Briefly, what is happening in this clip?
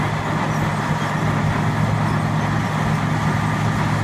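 Large engine running steadily at constant speed, an even mechanical hum with no break or change in level.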